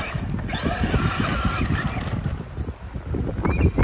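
Brushed-motor Traxxas Slash RC truck driving on a dirt track, its motor whine rising and falling with the throttle, over gusty wind rumble on the microphone.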